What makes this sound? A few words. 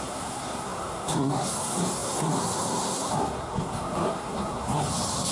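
steam locomotive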